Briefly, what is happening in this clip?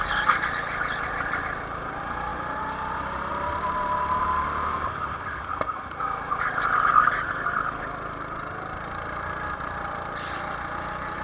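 Go-kart engine heard onboard, its pitch rising as it revs up and falling off when the throttle is lifted for the corners, several times over the lap.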